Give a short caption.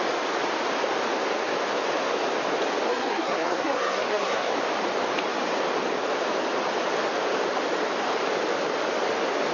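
Swollen, muddy river rushing over rocks in white-water rapids: a loud, steady rush of water with no breaks.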